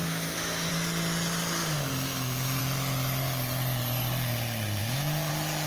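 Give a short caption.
Dodge Ram pickup's turbocharged Cummins diesel pulling a weight-transfer sled under full load.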